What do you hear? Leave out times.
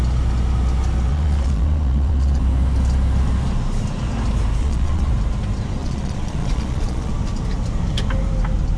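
Mercedes-Benz Arocs truck's straight-six diesel engine running under load, heard from the cab, its low note shifting several times as it pulls.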